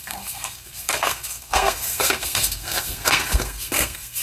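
Irregular small metallic clicks and knocks from the metal case and chassis of a 1938 Clough-Brengle FM sweep alignment generator being handled and turned. The sounds start about a second in, with two sharper knocks near the middle.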